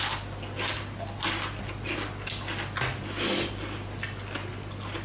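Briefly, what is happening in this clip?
A person eating green papaya salad and crisp fried pieces by hand, chewing close to the microphone: frequent mouth clicks and chewing with sharper crunches now and then.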